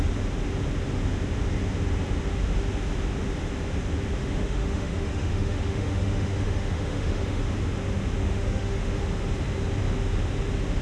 Fortunately I don't live nearby, but not far from home there is a factory that manufactures motorhomes, that's the atmosphere, made of machines, hammer noise blowers and all kinds of activity.